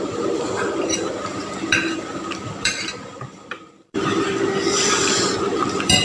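Fingers picking food from a white plate, with a few sharp clinks against it about two and three seconds in and twice near the end. The sound cuts out for about a second just past the middle.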